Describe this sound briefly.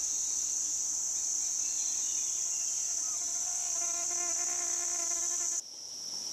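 Steady, high-pitched insect chorus.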